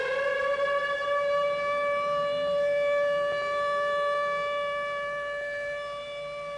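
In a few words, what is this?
siren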